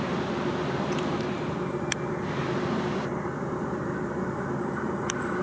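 Renfe electric locomotive hauling a passenger train as it approaches on curved track: a steady rumble with a faint constant hum, and a few sharp ticks.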